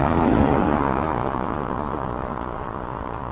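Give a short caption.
Scania trucks driving past on a wet road, engines running and tyres hissing on the wet surface.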